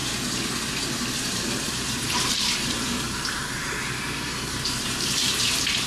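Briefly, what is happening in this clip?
Water running from a tap into a sink.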